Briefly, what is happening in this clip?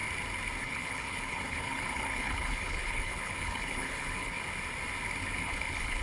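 Steady rush of river rapids flowing under and around the bridge.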